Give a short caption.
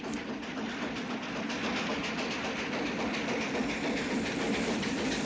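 Steam train rolling into the station, its rumble and wheel clatter growing steadily louder.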